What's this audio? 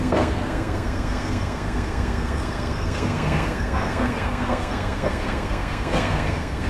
Soundscapes > Urban
Recorded 14:43 14/04/25 Standing in a small street to the side of the railway, often used as a shortcut by pedestrians. Nearby is the central train station. In front are 3 excavators moving and scraping rocks, part of a rebuilding of the approach leading into town. There’s also a noisy air conditioning of a commercial building. Zoom H5 recorder, track length cut otherwise unedited.